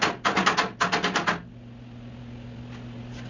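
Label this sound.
hammer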